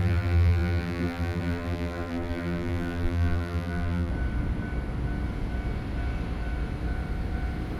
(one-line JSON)
{"title": "Sec., Zhongshan Rd., Shulin Dist., New Taipei City - On the bridge", "date": "2012-07-08 11:17:00", "description": "Traveling by train, On the bridge, Railway crossings, Traffic Sound\nSony PCM D50+ Soundman OKM II", "latitude": "24.98", "longitude": "121.40", "altitude": "28", "timezone": "Asia/Taipei"}